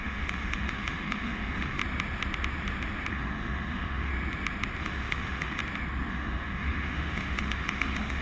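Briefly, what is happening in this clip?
Steady rushing wind noise on the microphone with tyre noise from a bicycle coasting along a tarmac lane.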